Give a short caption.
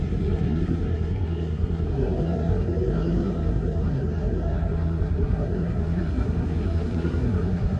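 Side-by-side UTV engines running steadily close by.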